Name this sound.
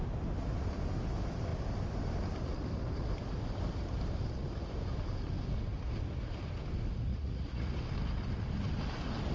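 wind noise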